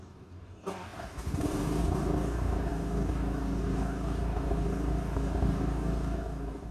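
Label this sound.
riding mower engine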